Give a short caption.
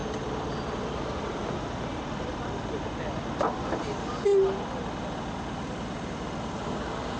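Steady road and engine noise heard from inside a slowly moving vehicle.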